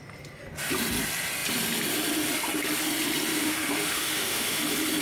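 Bathroom sink faucet turned on about a second in, water running steadily into the basin.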